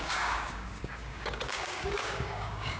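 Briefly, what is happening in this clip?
Nerf foam-dart blasters being fired back and forth: an irregular run of sharp snaps and clacks, well over a dozen, with a few duller thuds among them.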